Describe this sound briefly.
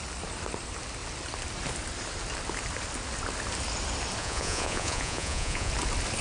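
Heavy rain: a steady hiss dotted with close, sharp taps of drops striking the plastic bag covering the camera, growing gradually louder.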